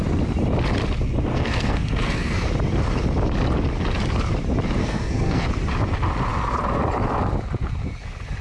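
Wind buffeting a bike-mounted camera microphone, with tyre rumble and rattling clicks as a mountain bike rolls down a dirt trail; it grows quieter about seven and a half seconds in as the bike slows.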